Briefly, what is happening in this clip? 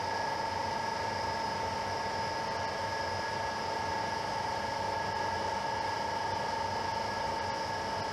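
TOS metal lathe running steadily, a machine hum with whining tones.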